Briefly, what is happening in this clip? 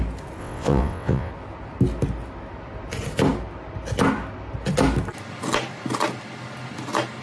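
Santoku knife slicing food on a plastic cutting board.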